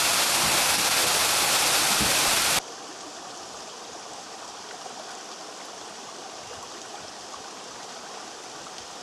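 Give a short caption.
A small waterfall pouring onto stones: a loud, bright, even rush, recorded through a BOYA BY-PVM1000L microphone.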